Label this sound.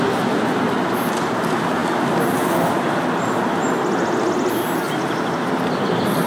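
traffic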